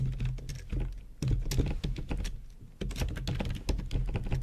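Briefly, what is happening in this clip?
Typing on a computer keyboard: an uneven run of keystrokes with a few short pauses.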